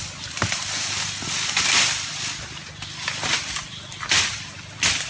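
Irregular crunches and rustles of someone pushing through dry undergrowth and leaf litter, about five sharp ones, over a faint steady low hum.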